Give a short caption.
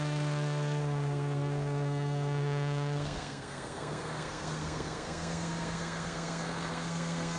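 RC Extra 330L model plane's engine and propeller heard from on board, with wind rushing over the microphone.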